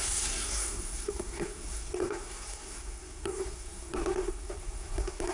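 Fingers handling and tapping the hardcover of a comic album: a soft rustle at first, then scattered light taps, some in quick pairs.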